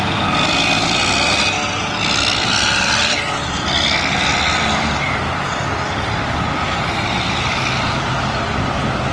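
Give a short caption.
Truck traffic at a stoplight.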